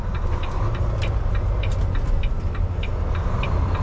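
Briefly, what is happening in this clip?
Steady low rumble of a semi-truck's diesel engine heard inside the cab.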